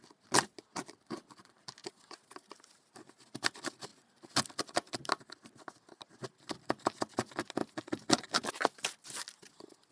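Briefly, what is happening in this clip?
Steel scraper blade scraping and chipping old sealant and grit out of the joint between stone and a wooden frame.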